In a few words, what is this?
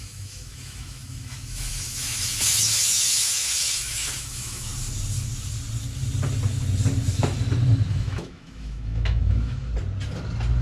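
workshop sounds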